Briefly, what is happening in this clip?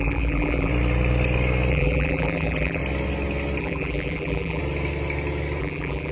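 Scania truck's diesel engine rumbling deeply under load.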